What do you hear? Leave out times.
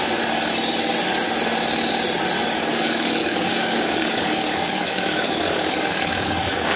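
Electric hand mixer running at a steady speed, its beaters whipping chilled whipping cream in a glass bowl up to soft peaks.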